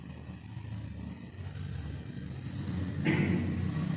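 A low, steady rumble, with a brief louder noise near the end.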